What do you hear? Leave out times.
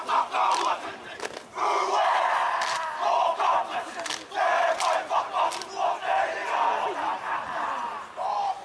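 A rugby team performing a haka.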